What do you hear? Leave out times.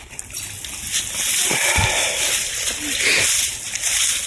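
Rustling and scuffing in dry pine straw, leaves and loose dirt as a small box is handled and lowered into a hole.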